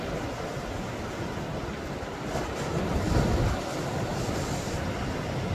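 Strong wind buffeting the microphone over waves breaking and washing around rocks, a steady noisy rush with a deep rumble. It swells to its loudest about three to four seconds in.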